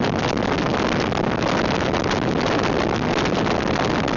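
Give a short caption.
Jeep CJ7 driving steadily along a paved road, heard from outside the body by the rear wheel: a loud, even rush of wind buffeting the microphone mixed with tyre and engine noise.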